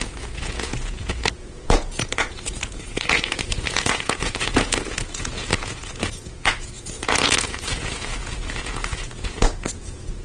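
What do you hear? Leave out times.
Blocks of dyed gym chalk being crumbled and crushed by hand: a continuous dry, powdery crunching with irregular sharp cracks as pieces break off, a few of them much louder than the rest.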